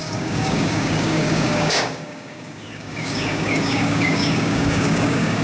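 A heavy vehicle's engine running steadily. There is a sharp noisy burst about one and a half seconds in, and the sound drops for a moment before the rumble comes back.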